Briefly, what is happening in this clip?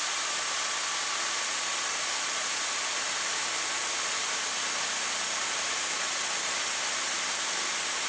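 Power drill's electric motor running steadily at speed, driving an end mill through an ER20 collet chuck toolpost fixture as it mills 316 stainless steel on a lathe.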